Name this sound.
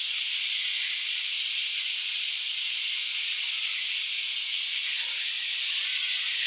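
frying chicken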